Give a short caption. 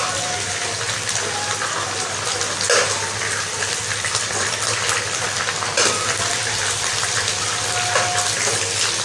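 Chicken pieces frying in hot oil in a wok, a steady sizzle, broken by scattered clicks and scrapes of a slotted spatula against the pan as the pieces are scooped out.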